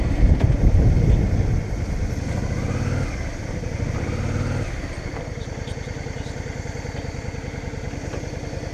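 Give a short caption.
Motorcycle engine running as the bike rides along.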